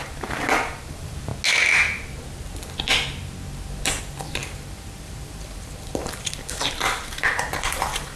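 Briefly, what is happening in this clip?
Yellow slime being handled out of its plastic tub and pressed by hand into a glass bowl: scattered soft crackles, clicks and sticky pops, with a few louder squishes.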